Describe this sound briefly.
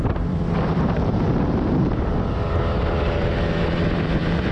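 Small outboard motor running steadily at speed, a pitched drone pushing the little boat, with wind buffeting the microphone and the hiss of the wake.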